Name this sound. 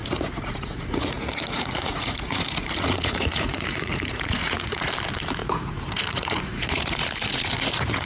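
plastic bag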